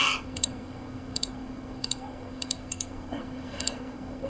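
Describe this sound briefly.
Computer mouse buttons clicking faintly and irregularly, many clicks in a row, over a faint steady electrical hum.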